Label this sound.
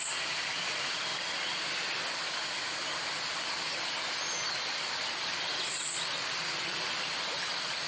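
outdoor ambience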